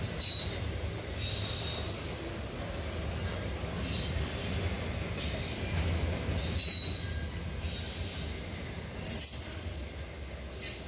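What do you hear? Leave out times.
Double-stack intermodal freight cars rolling past close by: a steady low rumble of steel wheels on rail, broken by frequent short, high-pitched wheel squeals.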